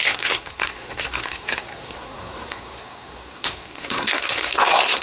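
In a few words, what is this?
wok cooking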